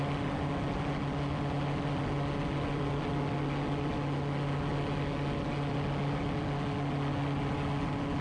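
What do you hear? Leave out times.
Gyroplane's engine and propeller running at a steady, even speed while it taxis: a constant low hum.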